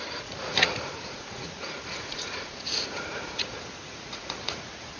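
Scattered small clicks and creaks of a spring-loaded telescopic curtain rod being twisted and adjusted by hand at its joint.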